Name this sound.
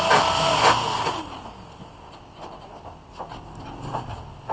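cable handling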